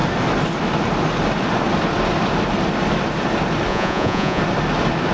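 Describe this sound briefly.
Steady road and wind noise from a vehicle travelling at highway speed, an even rushing hiss with a low drone underneath.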